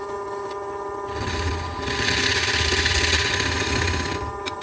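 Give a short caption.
Wood lathe running with a steady motor hum while sandpaper is pressed against the spinning resin-and-wood pendant in strokes, each stroke a rising and falling hiss.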